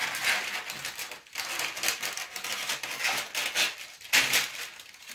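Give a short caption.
Parchment baking paper rustling and crinkling as it is handled on a baking tray.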